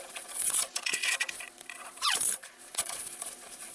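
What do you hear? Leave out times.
Irregular metal clinks and knocks as a steel chuck key works the jaws of an 18-inch four-jaw chuck on a large lathe.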